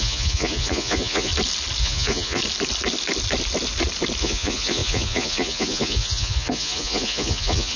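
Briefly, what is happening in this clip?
Chef's knife chopping green onions on a wooden cutting board.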